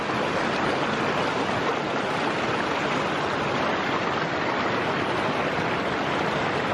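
Shallow mountain creek water running over a rocky bed, a steady rush close to the microphone.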